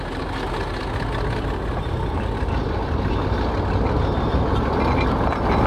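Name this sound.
diesel locomotive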